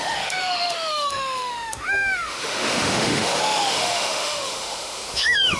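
A toddler's high-pitched voice: long falling cries, then a loud squeal near the end as a wave washes over him. The wash of small breaking waves is heard behind.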